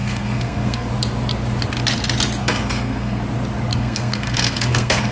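Coins being pushed into a claw machine's coin slot: two quick clusters of small metallic clicks and clinks, over a steady low hum.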